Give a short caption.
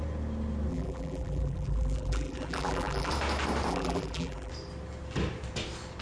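Cats pouncing at a laser dot on a wall.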